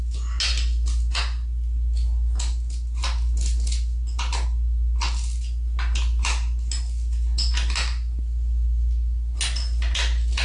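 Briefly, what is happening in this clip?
A wrench clicking and scraping against the nuts of double-nutted closet bolts as they are tightened down onto a plastic toilet flange.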